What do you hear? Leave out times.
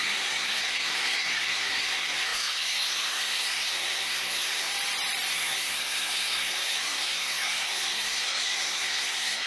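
Band sawmill running steadily, its motor and band blade giving a constant high-pitched whine over hiss.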